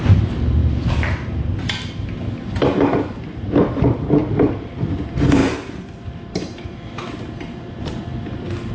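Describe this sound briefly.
The metal handle tubes of an electric pressure washer being slid and knocked onto the frame's uprights during assembly.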